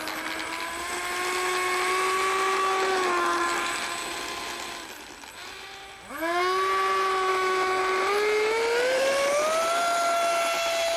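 Electric ducted-fan motors of a radio-controlled Me-262 model jet whining. The pitch sags and the sound fades about halfway through, then spools up sharply and climbs again to a steady high whine as the model is throttled up for its take-off run.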